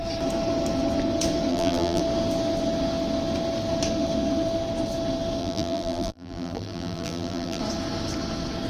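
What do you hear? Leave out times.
Corn cobs set into a clay pot, heard as a few faint light knocks over a steady hum and hiss.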